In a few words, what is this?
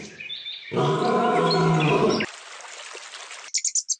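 animal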